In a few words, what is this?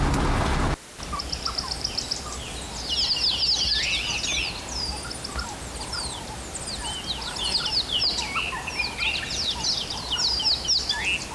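birds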